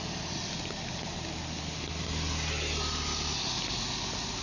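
A motorcycle passes close on a wet road. Its engine hum and the hiss of its tyres swell to a peak about three seconds in, then fade. Under it runs the steady hiss of heavy rain, with a few sharp ticks of dripping water.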